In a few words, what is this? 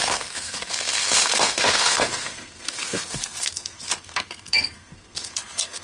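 cordless drill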